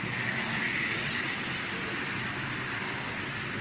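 Model coal hopper wagons rolling past on model railway track, a steady whirring rumble of small wheels on rails that is a little louder in the first second or so.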